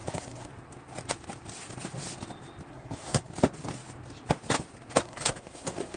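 Scissors cutting packing tape on a cardboard shipping box: irregular sharp snips and clicks, with the cardboard being handled, the clicks coming more often in the second half.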